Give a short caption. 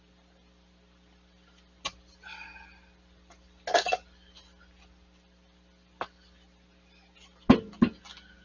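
Scattered knocks and metallic clinks as an alloy road wheel is hung on the brake hub and its lug nuts are started by hand.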